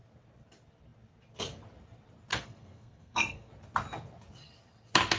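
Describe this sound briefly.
Thick chicken curry simmering and reducing in a pot.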